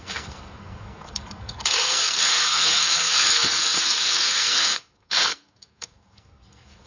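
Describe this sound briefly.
Scattered clicks and knocks of tools on metal while the thermostat housing is being bolted in place.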